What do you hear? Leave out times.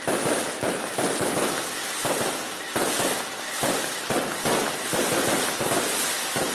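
A barrage of festival firecrackers.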